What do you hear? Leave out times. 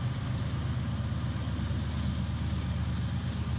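Diesel freight locomotive approaching.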